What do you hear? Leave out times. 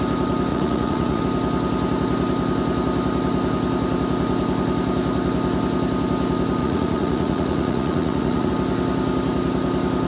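JR 415 series electric multiple unit standing at a platform, its on-board equipment giving a steady hum with several held tones.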